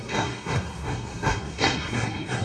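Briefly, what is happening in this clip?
ET&WNC No. 12, a 1917 Baldwin narrow-gauge 4-6-0 steam locomotive, chuffing as it pulls its passenger train away.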